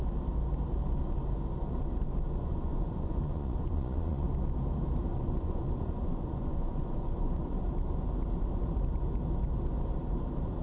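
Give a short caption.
Steady low rumble of a car driving at road speed, engine and tyre noise heard from inside the cabin.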